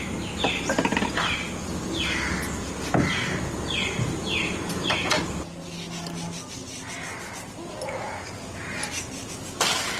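A bird calling repeatedly with short falling chirps, about two a second, over outdoor ambience. The chirps stop about five and a half seconds in, and a short knock sounds near the end.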